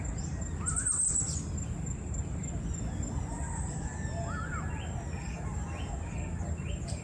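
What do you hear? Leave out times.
Birds chirping and calling.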